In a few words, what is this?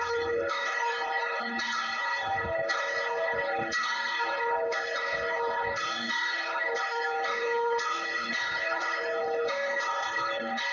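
church bell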